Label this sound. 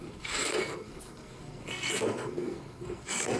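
scissors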